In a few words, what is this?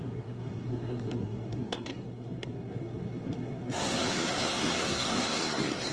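power tool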